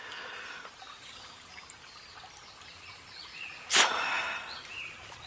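Breath blown hard into a Sawyer Mini hollow-fibre water filter to force air and water back out through its 0.1-micron pores, with a sudden rush of air and water about four seconds in. A stream babbles and small birds chirp behind.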